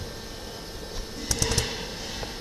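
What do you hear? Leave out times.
A few irregular computer keyboard keystrokes.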